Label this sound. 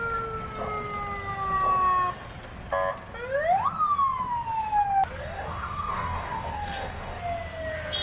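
siren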